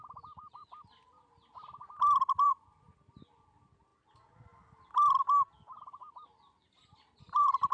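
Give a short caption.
Zebra dove (perkutut) singing.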